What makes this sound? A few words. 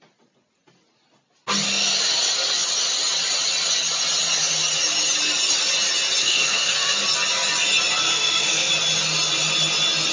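circular saw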